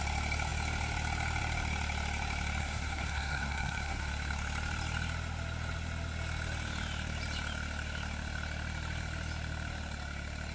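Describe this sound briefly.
Eicher 380 tractor's three-cylinder diesel engine running steadily under load while it pulls a rotavator through wet paddy mud. It grows gradually fainter as the tractor moves away.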